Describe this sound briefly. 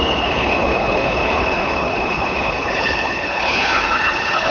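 New York City subway R179 train running into the station on curved track, with a steady rumble and wheels squealing in high, held tones.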